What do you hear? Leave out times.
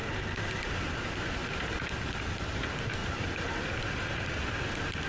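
Bajaj Pulsar motorcycle's single-cylinder engine running steadily as it rides over a muddy dirt track, with scattered sharp ticks throughout.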